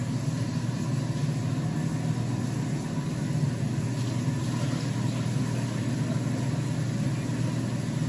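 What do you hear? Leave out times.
Kitchen tap running steadily into the sink while lettuce is rinsed, an even rushing sound.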